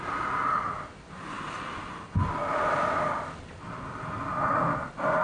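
A man breathing heavily in and out, a rasping breath about every second, with a single low thump about two seconds in.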